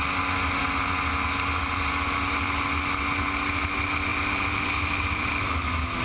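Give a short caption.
Dominator gyroplane's engine and propeller running steadily in flight, heard from on board with a strong rush of wind.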